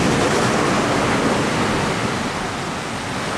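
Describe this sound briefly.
Ocean surf breaking on a sandy beach.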